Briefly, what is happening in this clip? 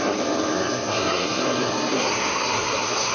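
Hardinge Bridgeport VMC650B vertical machining centre running, a steady electric machine whine made of several tones.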